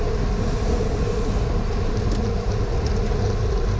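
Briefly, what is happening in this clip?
Steady rumble of wind on a GoPro's microphone riding along on a racing bicycle at speed, with a constant hum of tyres on pavement underneath.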